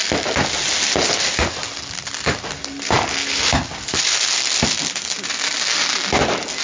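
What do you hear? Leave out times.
Small consumer fireworks going off: a string of sharp bangs and pops at irregular intervals, with crackling in between.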